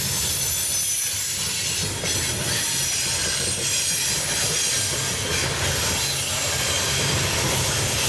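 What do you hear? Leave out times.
Loaded coal hopper cars of a freight train rolling past, steel wheels on the rails giving a steady high-pitched squeal and hiss over a low rumble.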